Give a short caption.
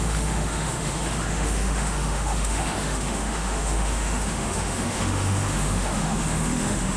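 Tiered stone garden fountain running: water trickling and splashing steadily into its basin, with a low rumble coming and going underneath.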